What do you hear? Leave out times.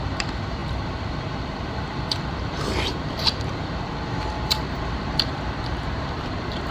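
Eating mussels close to the microphone: about seven sharp clicks of mussel shells being handled and pried open.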